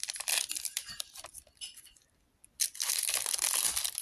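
Cellophane shrink-wrap being torn off a sealed deck of trading cards and crinkling: short rustling bursts in the first second, then a longer, louder stretch of crinkling near the end.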